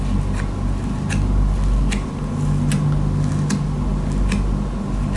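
Pink glitter slime being pressed and poked with a fingertip, giving small sharp clicks and pops about once a second over a low steady hum.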